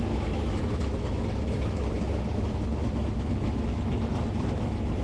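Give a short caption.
Race car engine idling steadily.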